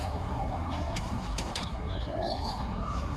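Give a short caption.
A distant siren that slowly rises and falls.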